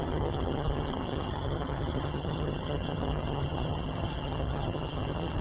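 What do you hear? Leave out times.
Crickets and other insects calling.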